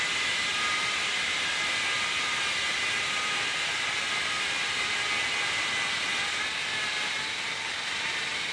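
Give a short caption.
Handheld electric power tool running at full speed as it is worked across a plywood panel: a steady motor whine over a hiss of cutting noise. It starts and stops abruptly.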